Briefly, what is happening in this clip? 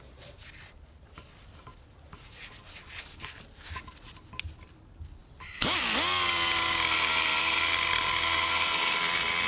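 Scattered handling clicks and rustles.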